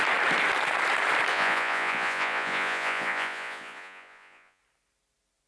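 Audience applauding, fading away and gone about four and a half seconds in.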